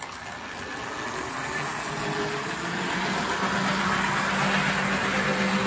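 HO-scale Hobbytown E7 model diesel locomotive running on track: its Pittman DC91 motor hums and its wheels roll on the rails, growing steadily louder, with a small click near the start.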